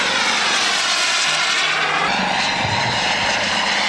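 A radio-controlled delta-wing model jet flying past with a steady loud engine rush, its tone sweeping down and then back up as it passes.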